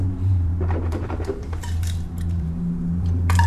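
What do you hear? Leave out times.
Glassware clinking as it is handled.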